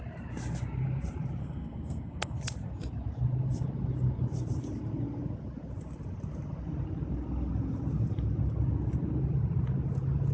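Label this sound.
car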